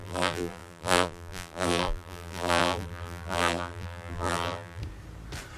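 A person blowing hard through the mouth onto wet acrylic pour paint on a coaster tile, spreading it into a bloom: a series of short puffs of breath, about one a second, the first the strongest.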